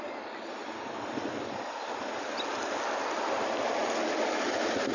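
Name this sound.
vehicle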